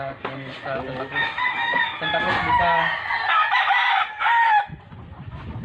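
Several gamefowl roosters crowing and clucking over one another, their calls overlapping; the calling dies down about five seconds in.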